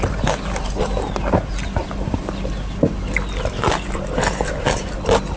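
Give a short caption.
Close-miked eating: crunching and chewing of raw rice-field crab and papaya salad, with many sharp cracks of crab shell.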